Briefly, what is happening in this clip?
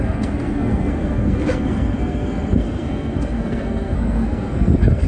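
Steady low rumble of city vehicle traffic, with a couple of faint knocks.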